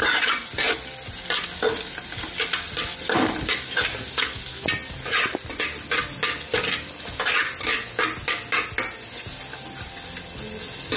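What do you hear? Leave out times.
Chicken and vegetables sizzling as they are stir-fried in a wide metal pan.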